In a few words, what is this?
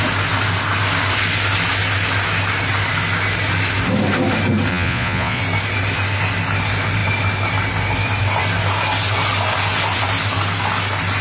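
frying pan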